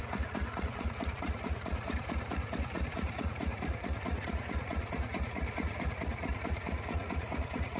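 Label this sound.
tractor engine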